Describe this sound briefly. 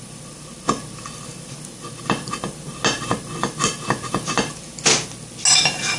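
Soldering-iron tip tapping and scraping on a glass baking dish through thin satin as it burns around a paper template: a scattered run of light clicks and ticks.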